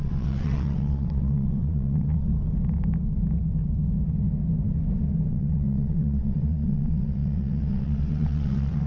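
Steady low rumble of wind and road noise on a camera mounted on a bicycle climbing a lane. A motorcycle passes in the first second. A van approaches and passes near the end.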